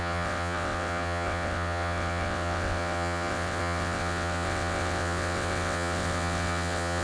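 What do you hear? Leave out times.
Colmar SL160D railcar mover's Volvo diesel engine running as it pulls a string of rail wagons, with its warning beeper sounding in repeated short beeps.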